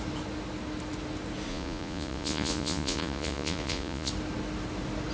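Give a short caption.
Small tactile push buttons on a breadboard clicking as fingers press them: a few single clicks.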